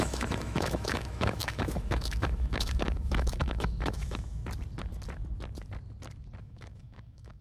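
Running footsteps, quick and irregular, over a low rumble, fading away steadily until they die out near the end.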